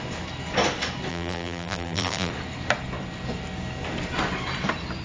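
Eating sounds at the table: scattered short clicks and knocks of a metal spoon against an earthenware soup pot, with chewing, over a steady low hum.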